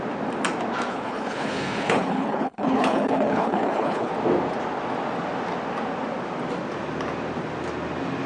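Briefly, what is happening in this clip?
A wrench tightening a car battery's positive terminal clamp: a handful of light metallic clicks at irregular intervals over steady background noise.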